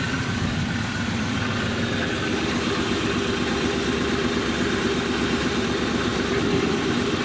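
Ford Mustang engine idling steadily with the hood open. No fuel comes out at the fuel rail's test valve, and the men put it down to the ether sprayed into the engine.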